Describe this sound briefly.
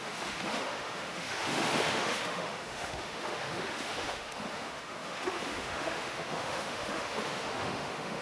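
Small waves washing up and breaking on the beach, with wind on the microphone.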